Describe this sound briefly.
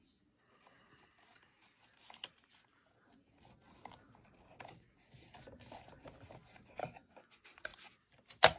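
Cardstock being handled and cut on a Fiskars paper trimmer: scattered sharp clicks and knocks with rubbing and scraping of paper between them.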